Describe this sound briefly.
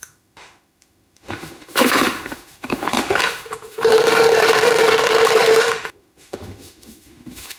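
Small plastic containers handled and shaken, pouring glitter, sequins and tiny foam beads into a glass dish in a series of short rattling pours.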